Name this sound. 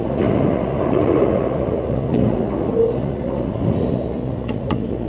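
racquetball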